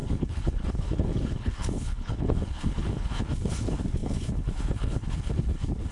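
Wind buffeting the microphone of a camera riding on a moving bicycle: a loud, dense low rumble that flutters constantly.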